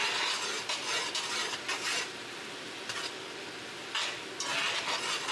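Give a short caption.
Mushrooms sizzling in a skillet with a little water cooking down, while a slotted metal spatula scrapes and stirs them round the pan in frequent, uneven strokes over a steady hiss.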